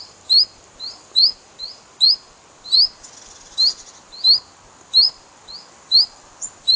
WLD Montgomeryshire Canal Birdsong
WLD, World Listening Day, Montgomershire Canal, Birdsong